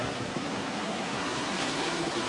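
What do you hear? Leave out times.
Outboard-powered center-console boats running past at speed: a steady engine hum over the rush of spray and wake, with wind buffeting the microphone.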